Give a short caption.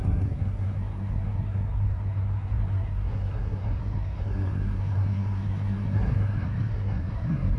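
Car driving at highway speed heard from inside the cabin: a steady low drone of engine and road noise with a constant low hum.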